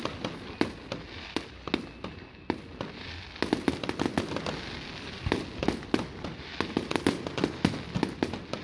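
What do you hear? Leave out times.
Fireworks display: rapid, overlapping bangs and crackling from bursting shells.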